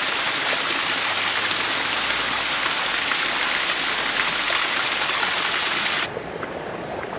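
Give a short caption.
Hot-spring water running and splashing over rocks in small cascades.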